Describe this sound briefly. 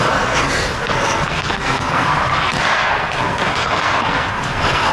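Ice hockey rink sounds: a steady scraping hiss of skates on the ice, broken by frequent sharp knocks of sticks and pucks and of pucks hitting the boards.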